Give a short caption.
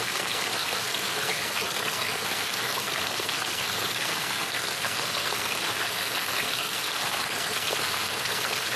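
Steady rushing of a flowing stream.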